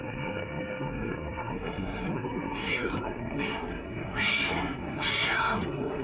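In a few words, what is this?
cat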